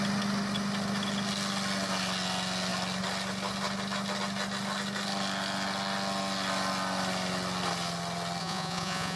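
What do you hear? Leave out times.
Craftsman 5 HP chipper shredder's small single-cylinder gas engine running steadily at speed.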